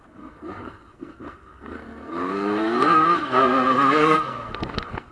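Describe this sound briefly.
Dirt bike engine revving hard in repeated surges, pitch rising and falling as the throttle is opened and closed, with quieter dips between.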